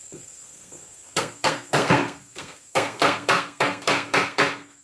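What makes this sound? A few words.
hammer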